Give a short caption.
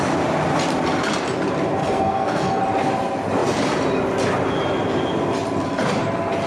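Paper-tube rolling machinery running: a steady mechanical clatter full of irregular clicks and knocks, over a motor hum that fades in and out.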